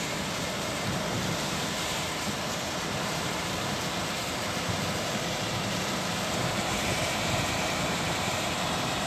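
Steady road noise of a car driving at speed on a wet road in heavy rain, heard from inside the car: an even, unbroken rush of tyres on wet tarmac, wind and engine.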